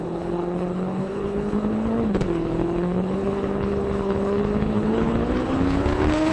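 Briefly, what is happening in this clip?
Onboard sound of a Legend race car's Yamaha four-cylinder motorcycle engine running hard at speed, with wind and road noise.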